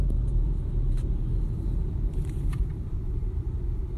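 Steady low road and engine rumble heard from inside a moving car's cabin, with a few light clicks near the start.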